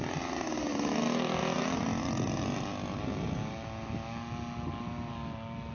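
Engine and propeller of a radio-controlled Sbach aerobatic model plane passing close by at speed: a loud buzzing drone whose pitch falls as it goes past, then settles to a steady drone as the plane climbs away.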